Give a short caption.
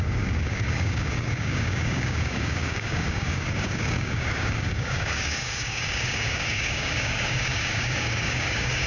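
Steady drone of a jump plane's engine and cabin noise.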